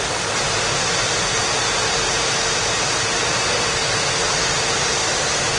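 Hydraulic cargo lift in operation as its platform travels: a steady rushing noise with a constant mid-pitched whine.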